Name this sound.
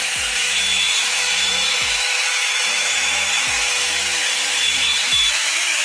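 hair dryer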